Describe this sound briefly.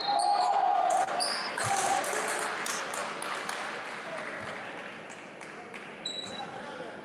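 Basketball game in a gym: a basketball bouncing on the hardwood floor, with shouting voices echoing in the large hall.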